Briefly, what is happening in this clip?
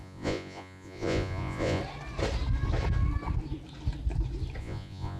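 A dog eating meat scraps from a shallow metal bowl: irregular chewing and crunching with sharp clicks of teeth on food and bowl, and faint voices in the background.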